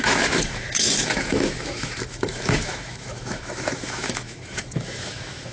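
Utility knife slitting the packing tape on a cardboard box, then the cardboard flaps pulled open with scraping and rustling, broken by a couple of sharp knocks.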